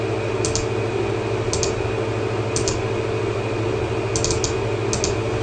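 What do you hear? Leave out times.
Scattered sharp clicks, several in quick pairs, from a computer mouse and keyboard while a list is copied and pasted into a spreadsheet, over a steady electrical hum.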